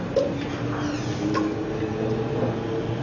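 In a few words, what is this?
steel pan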